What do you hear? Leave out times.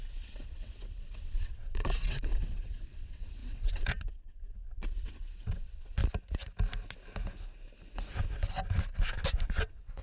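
Snowboard sliding and scraping over snow, with wind rumbling on the camera microphone and many sharp knocks scattered through the run.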